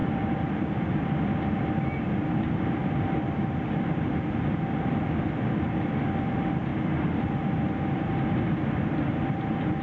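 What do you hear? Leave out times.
Steady in-flight cabin noise of a Boeing 777-300ER airliner: the rumble and hiss of its GE90 jet engines and the airflow, with a faint steady tone above it, unchanging throughout.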